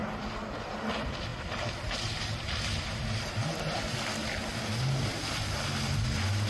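Jet ski engine running at speed as the craft passes close, with a steady hum and the hiss of spray kicked up off the water. The engine gets louder toward the end.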